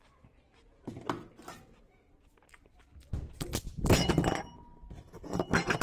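Hard items and glass clinking and knocking together as things are moved about inside a refrigerator, with short ringing tones from struck glass. A few knocks come about half a second in, then two busy spells of clatter in the second half, the first the loudest.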